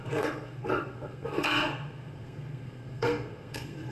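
Tailor's scissors snipping off excess blouse cloth and clicking against the table: a handful of short, sharp metallic snips and clicks, the loudest about one and a half seconds in.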